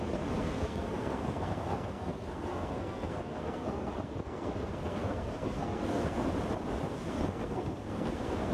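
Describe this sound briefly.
Heavy storm surf crashing and rushing ashore in a steady roar, with strong onshore wind buffeting the microphone. The surf is driven by a coastal low-pressure system.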